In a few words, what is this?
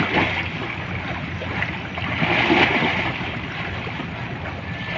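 water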